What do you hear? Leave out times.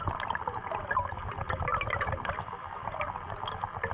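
Scuba diver breathing underwater through a regulator.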